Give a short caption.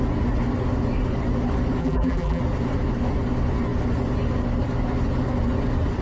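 Steady mechanical hum of laboratory equipment, a motor or fan running at constant speed, with a few faint clicks.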